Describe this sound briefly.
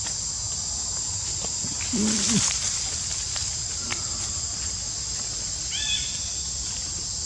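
Steady high-pitched drone of insects in tropical forest, with a few brief calls over it.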